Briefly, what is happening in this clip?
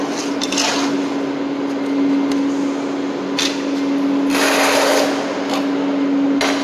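Metal scoop scraping through wet concrete in a wheelbarrow as it is mixed.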